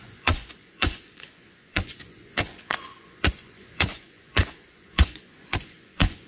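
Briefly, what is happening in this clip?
Steady chopping with a blade.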